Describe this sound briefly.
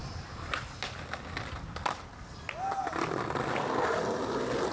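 Skateboards rolling on concrete, with repeated sharp clacks of boards popping and landing and trucks hitting ledges, and grinds scraping along concrete ledges.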